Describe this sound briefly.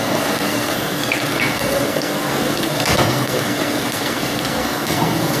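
Onion pakoras deep-frying in hot oil, a steady sizzle, as they are stirred gently with a wire skimmer.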